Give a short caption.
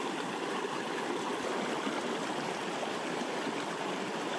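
Black River's shallow water rushing steadily over boulders and small rock cascades, a constant full rush of a mountain stream.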